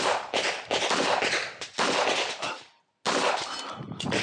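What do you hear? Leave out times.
Semi-automatic pistol fired rapidly at close range, mostly in quick pairs of shots, each a sharp crack with a short echoing tail.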